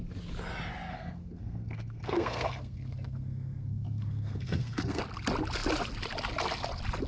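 Water splashing as a hooked fish thrashes at the surface beside a kayak, a rapid irregular run of splashes beginning about five seconds in. A single short knock comes a couple of seconds in.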